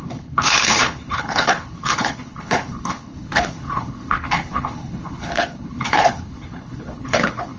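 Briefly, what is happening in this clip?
Jindo dog chewing a dried chicken foot treat: irregular crunches of the bone and skin.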